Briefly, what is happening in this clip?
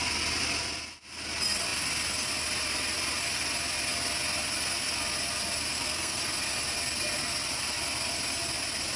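Sawmill bandsaw ripping lengthwise through a thick trembesi (rain tree) timber: a loud, steady mix of the saw's motor and the blade cutting.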